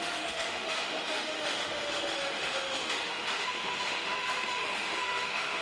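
R188 subway train pulling into the station: a steady rush of wheel and track noise with a motor whine slowly falling in pitch as it slows. About two-thirds of the way in, steady higher whining tones join.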